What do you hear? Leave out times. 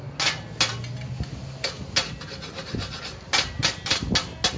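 Two metal spatulas clanking and scraping rapidly and irregularly against a large, flat steel pan as noodles are stir-fried.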